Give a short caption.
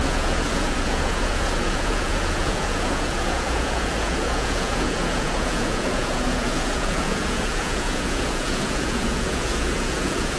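Steady rain falling, a constant even hiss.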